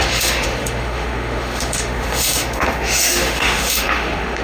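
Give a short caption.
Soft rustling and a few small clicks of a gift item and its packaging being handled close to the microphone.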